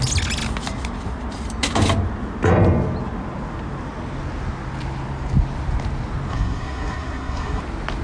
TEGSPLAN, Umeå, Sverige - Posting Letters
Norrland, Sverige, 8 May 2020